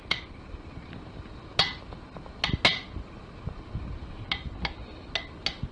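A spatula knocking against a fluted ceramic tart dish while shredded kanafeh (kataifi) dough is pressed down into it to take the dish's shape: about nine sharp, briefly ringing clinks at uneven intervals, several in quick pairs.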